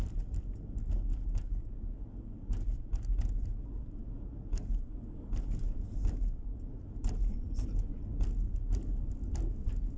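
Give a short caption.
Car driving on an uneven, cracked rural road, heard from inside the cabin: a steady low road and engine rumble. Frequent light rattles and clicks from loose items in the car jiggling over the bumps run through it.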